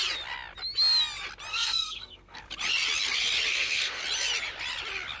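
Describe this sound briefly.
A flock of gulls calling, many short harsh squawks overlapping almost without pause.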